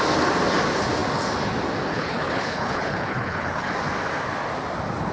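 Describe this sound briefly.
Jet engine noise from a Boeing 787 Dreamliner with GE engines passing low overhead on final approach.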